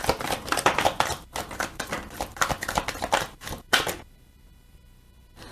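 A deck of tarot cards shuffled by hand: a rapid patter of cards slapping and riffling against each other that stops about four seconds in.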